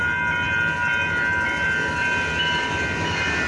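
Amtrak passenger train rumbling past a grade crossing. Several steady high ringing tones hold throughout over the train's low rumble.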